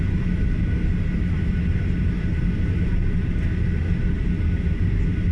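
Boeing 737-800 cabin sound while taxiing: its CFM56-7B engines run at low taxi power, giving a steady low rumble with a thin high whine held on two steady pitches.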